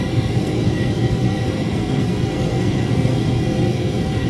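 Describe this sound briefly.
Boeing 747-400's Rolls-Royce RB211 turbofan engines at climb power, heard from inside the cabin over the wing. A steady, loud rumble carries several high, held engine tones above it.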